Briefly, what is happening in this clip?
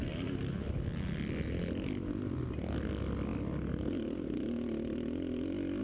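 Motocross dirt bike engine, heard from the rider's helmet camera, revving up and down continuously as the throttle is opened and closed.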